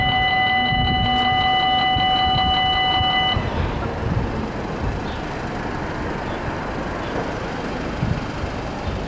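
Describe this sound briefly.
Electric warning bells of a Belgian level crossing ringing rapidly and steadily while the barriers lift after a train has passed.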